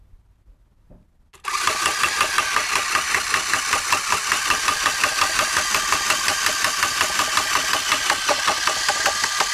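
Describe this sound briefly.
Electric drill motor spinning an eccentric rotor arm weighted with a steel bolt, shaking the wheeled plywood test cart so that it creeps along by vibration.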